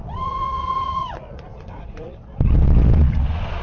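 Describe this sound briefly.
Aerial fireworks exploding.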